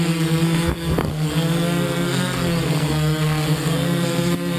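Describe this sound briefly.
DJI F550 hexacopter's electric motors and propellers humming steadily, heard from the camera on board.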